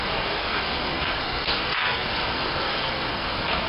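A few faint, irregular footsteps on a hard floor over quiet room hiss.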